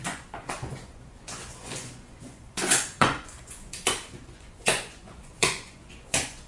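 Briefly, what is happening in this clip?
Hands handling cardboard trading card boxes and cards: a string of sharp crackles and taps.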